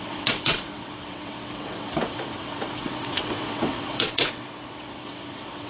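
Small wooden-handled rubber stamp tapped on an ink pad and pressed onto card stock on a tabletop: sharp double taps about half a second in and again about four seconds in, with a few lighter taps between, over a faint steady hum.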